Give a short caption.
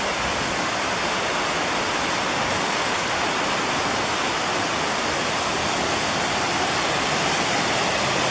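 Rushing water of a small creek waterfall cascading over rocks.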